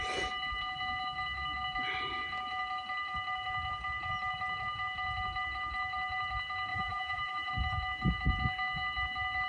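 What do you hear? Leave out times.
Dutch level-crossing warning bells ringing continuously, a steady multi-tone ringing that does not change, sounding while the barriers are down. A low rumble runs underneath.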